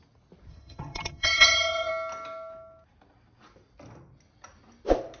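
A metal tool or part is struck against metal and rings like a bell, several clear tones fading out over about a second and a half. Light clicks of tool handling come before it, and a single knock falls near the end.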